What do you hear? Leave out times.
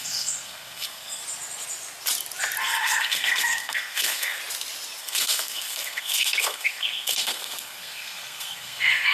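Wooden sticks knocking and clacking as they are handled and set in place.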